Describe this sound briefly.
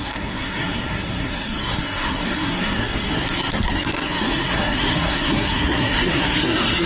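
Chicago 'L' rapid-transit train pulling into a station and slowing to a stop, its electric traction motors giving a steady high whine over the rumble of the wheels.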